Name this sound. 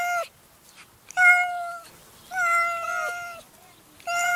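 cat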